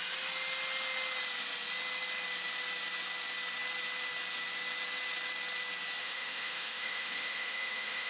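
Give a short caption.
Cordless drill running steadily under load, drilling a small pilot hole into the steel bearing locking collar on a Massey Ferguson 135 rear axle shaft, so the welded collar can be split.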